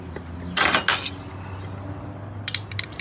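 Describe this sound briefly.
A metal spoon clinking and scraping as minced garlic is spooned from a glass jar into a stainless steel mixing bowl.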